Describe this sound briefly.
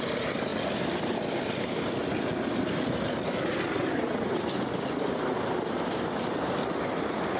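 Steady drone of a propeller aircraft's engine, running without a break.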